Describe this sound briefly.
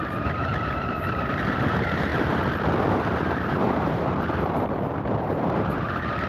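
Heavy wind rushing over a phone microphone in flight, with a whistling tone that slowly rises and falls in pitch.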